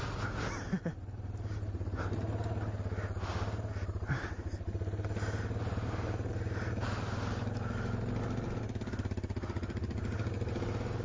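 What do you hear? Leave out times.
Honda FourTrax ATV's single-cylinder engine running steadily as the quad is ridden over a rough dirt trail, with scattered knocks and rattles from the bumps.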